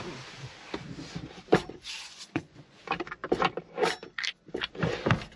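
A storage drawer being opened and spice jars and small kitchen items clinking and knocking as they are rummaged through, a run of quick clatters from about one and a half seconds in.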